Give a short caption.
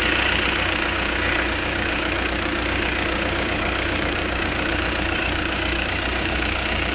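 John Deere 120C excavator's turbocharged 4.5-litre four-cylinder Deere 4045H diesel engine running steadily, heard from just above the open engine bay.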